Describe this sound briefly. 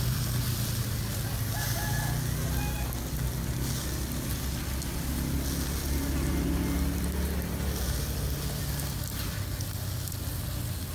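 Squid grilling on a wire rack over charcoal: a faint sizzle with a few small crackles, under a steady low buzzing hum.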